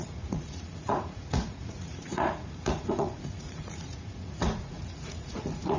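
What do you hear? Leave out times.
Dough being kneaded by hand in a glass bowl on a wooden cutting board: irregular knocks and thumps as the dough is pressed and the bowl shifts on the board.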